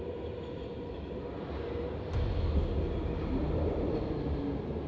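Munich U-Bahn train running in an underground station: a steady rumble with faint humming tones.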